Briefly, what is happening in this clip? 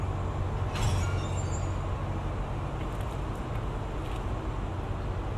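Steady low machine hum over a rumbling background.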